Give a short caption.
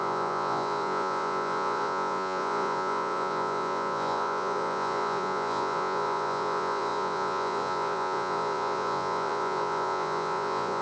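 1938 Bridgeport M-head milling machine running steadily.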